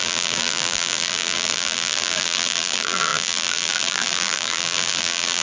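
Shrimp stock and vegetable aderezo sizzling and bubbling in a stainless steel pan as it comes up to the boil, a steady crackling hiss that grows gradually louder.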